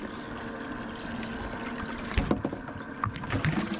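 Water running and splashing in a bass boat's open livewell, with a run of knocks and splashes from about halfway through as fish are handled in the well.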